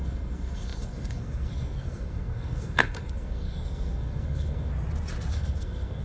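Steady low background rumble with one sharp click about three seconds in, as a painting stick or paint cup is handled on the table.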